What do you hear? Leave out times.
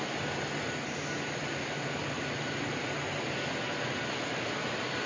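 Loud, steady din of poultry slaughter-line machinery (scalder, pluckers and the overhead shackle conveyor), with a thin steady whine running through it.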